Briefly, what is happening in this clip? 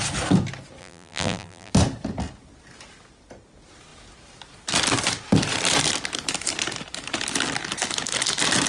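Unpacking by hand: cardboard and styrofoam packing scraping and rubbing, with sharp knocks as pieces are handled, in irregular bursts with short pauses.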